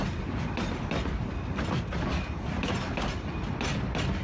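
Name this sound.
train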